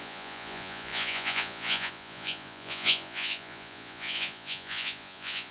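Barn swallows twittering: a run of short, high chirps in quick irregular clusters, starting about half a second in.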